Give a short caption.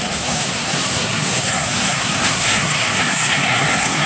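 Diesel locomotive's engine running as it approaches and passes.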